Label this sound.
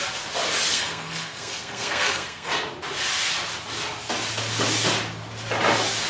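baking tray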